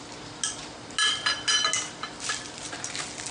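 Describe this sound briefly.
Metal frame tubes of an elevated pet cot knocking together as they are handled and fitted.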